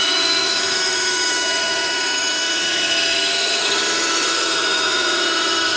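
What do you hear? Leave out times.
Continuous loud rushing noise with thin tones drifting slowly up and down in pitch, steady throughout with no distinct knocks or clicks.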